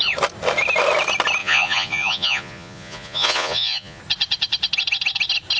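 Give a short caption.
Battery-powered toy singing bird in a cage, playing repeated bursts of chirping and trilling birdsong with short pauses between them.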